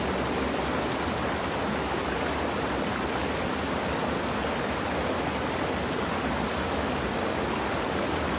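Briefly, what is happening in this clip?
Small waterfall cascading over boulders into a shallow stream pool, water rushing steadily and evenly.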